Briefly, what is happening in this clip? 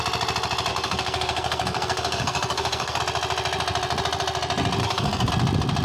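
Kirloskar Mini T8 power tiller's small single-cylinder engine running with a rapid, pounding beat as its rotary tines work the soil.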